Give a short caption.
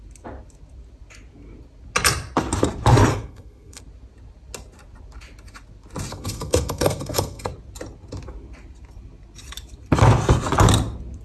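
Chainring bolts and a Stronglight chainring being handled and fitted to the crank spider.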